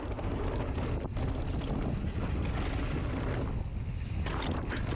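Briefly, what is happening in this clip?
Heavy wind buffeting the microphone of a camera on a mountain bike being ridden fast, with tyre noise and frequent sharp knocks and rattles as the bike goes over rough ground.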